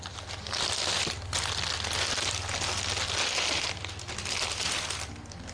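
Clear plastic bag crinkling in several bursts as it is pulled off a new BB gun, dying away over the last couple of seconds.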